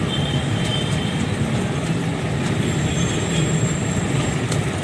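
Steady rumble of street traffic: vehicle engines running close by, with a few faint, brief high-pitched squeals.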